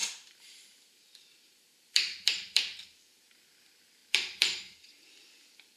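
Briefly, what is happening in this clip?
Steel screwdriver clinking and tapping against the C-clips and bearing caps of a newly fitted axle-shaft U-joint, seating the clips in their grooves. The joint's metal yokes clink as it is worked.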